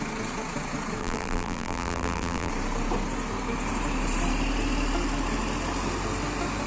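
Kramat Djati coach's diesel engine running as the bus pulls away slowly over rough ground, its note growing a little about one and a half seconds in; the engine sounds smooth.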